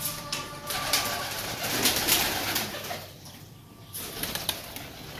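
Domestic pigeons cooing softly in a small loft room, dipping quieter for a moment partway through.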